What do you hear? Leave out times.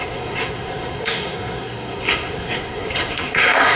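Close-miked eating sounds: a fork clicking against a glass bowl of seafood boil and short, wet chewing and crunching from mouthfuls of food and cucumber. The clicks are scattered and irregular.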